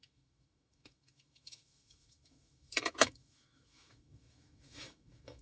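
Small plastic toy-robot kit parts clicking as they are handled and pressed together: faint ticks, then a quick run of loud clicks about two and a half seconds in, and a couple of softer clicks near the end.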